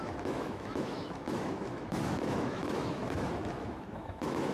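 Aerial fireworks shells bursting in quick succession during the finale of a display: a sharp bang about every half second, with crackling between.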